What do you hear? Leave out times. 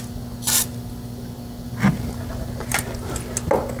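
Scattered small clicks, scrapes and rustles of handheld handling and moving about, over a faint steady hum.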